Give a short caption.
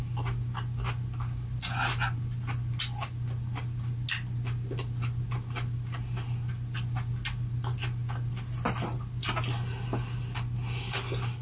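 Close-up chewing of bread: small, irregular mouth clicks and soft crunches, with a few louder handling noises, over a steady low electrical hum.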